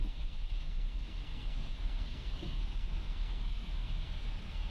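A bus engine running, heard from inside the front of the bus as it moves slowly through a bus stand: a steady deep rumble with a constant haze of cabin and road noise.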